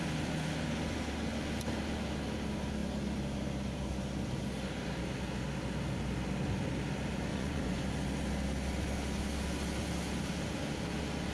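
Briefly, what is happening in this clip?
Vehicle engine running steadily with road and tyre noise, heard from inside the cabin while driving.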